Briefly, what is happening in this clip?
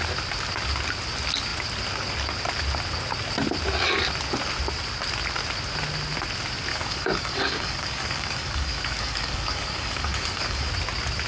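Sauce sizzling in a wok set over a fire while it is ladled over a braised pig head. Scattered sharp clicks and taps run through it, with a steady high hum behind.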